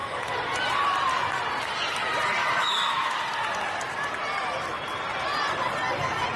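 Crowd chatter and players' calls in a large indoor volleyball hall, with scattered sharp ball thuds. There is a short high squeak about three seconds in, and a single rising-and-falling call near the end.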